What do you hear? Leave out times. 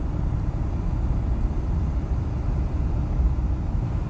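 Steady low rumble of outdoor background noise with a faint steady hum.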